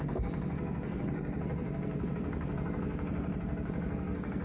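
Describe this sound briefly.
A small boat's engine running steadily at low speed.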